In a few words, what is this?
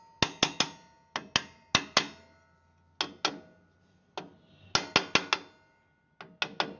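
hammer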